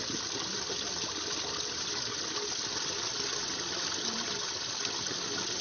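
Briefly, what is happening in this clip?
Irrigation water pouring from a concrete pipe outlet and splashing into a pool in a field channel: a steady rush of falling water.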